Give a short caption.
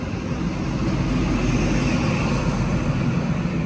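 Passenger train going by.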